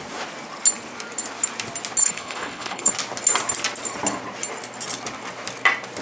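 Black Labrador puppy and older black Lab tussling in play: a busy run of jingling and clicking from their collar tags and leash hardware.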